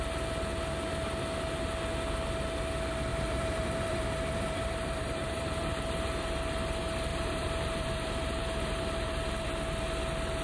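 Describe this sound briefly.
Eurocopter AS350 A-Star single-turbine helicopter in flight, heard from aboard: rotor and engine noise.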